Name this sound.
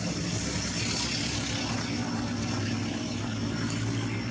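engine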